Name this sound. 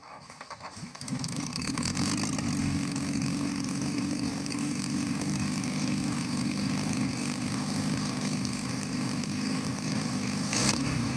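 diesel engine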